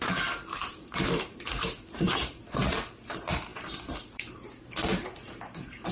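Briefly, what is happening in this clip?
A metal spoon clicks and taps against a stainless steel mixing bowl while greens are tossed and rustled by gloved hands. The clicks come irregularly.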